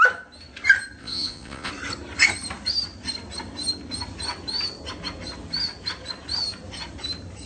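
Dog whining anxiously in many short, high-pitched whimpers while walking on a running treadmill, with scattered clicks and the treadmill's steady low hum beneath; the whining is the dog's anxiety at being kept on the treadmill.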